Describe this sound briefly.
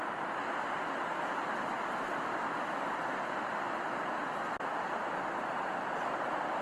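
Breaking surf: a steady, even rush of waves and whitewater, with no single crash standing out.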